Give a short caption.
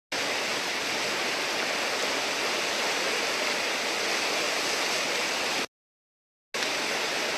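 Whitewater in a river hole, rushing loudly and evenly.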